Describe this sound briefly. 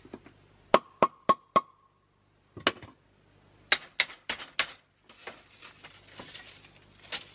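Sharp clicks and light knocks of bamboo and wood being handled, coming in irregular clusters, some with a short hollow ring, over a faint steady low hum.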